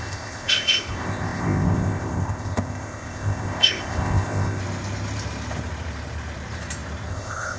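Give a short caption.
Vehicle engine and road rumble heard from inside the cab while driving slowly in traffic.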